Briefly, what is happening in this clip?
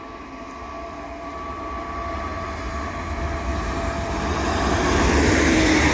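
Electric S-Bahn train (DB class 423) pulling into the station.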